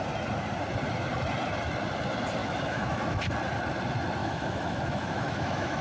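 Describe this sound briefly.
Steady rumble and hiss of a moving vehicle, heard from on board as it travels along a road.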